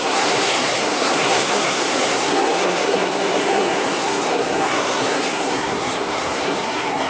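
A pack of open-wheel dirt-track race cars at race speed: a loud, dense mix of engines whose pitches waver up and down as the cars go by.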